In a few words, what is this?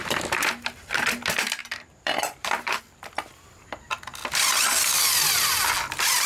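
impact driver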